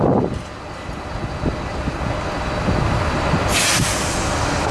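AnsaldoBreda Sirio tram running along street track, a low rumble under city traffic. A brief sharp hiss comes about three and a half seconds in.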